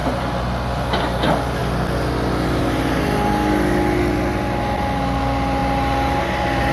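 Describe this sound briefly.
Hitachi EX120 long-arm excavator running steadily as it works.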